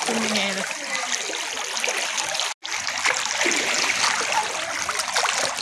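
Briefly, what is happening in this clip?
Floodwater flowing and splashing: a steady rushing hiss dotted with many small splashes.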